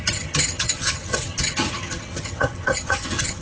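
Quick, uneven knocking and tapping of Thai salad being prepared, about three or four strokes a second, with three louder knocks that ring briefly about two and a half seconds in.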